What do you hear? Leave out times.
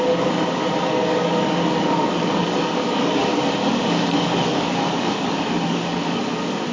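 Freight train of flat wagons rolling past at close range, a steady rumble of wheels on rails with a hum of several steady tones through it.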